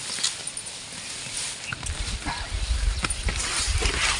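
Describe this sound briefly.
Grass and weeds rustling and snapping as they are pulled up by hand.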